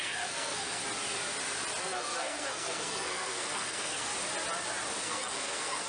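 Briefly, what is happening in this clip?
Steady rush of an indoor waterfall pouring into a pool, under a murmur of visitors' voices.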